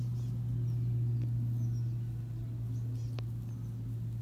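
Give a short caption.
Outdoor ambience: a steady low hum with faint, scattered high-pitched bird chirps over it.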